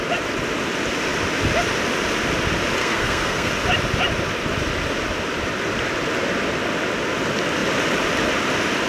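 Surf washing onto a sandy beach, a steady rush of small waves, with a few faint short cries about one and a half and three and a half seconds in.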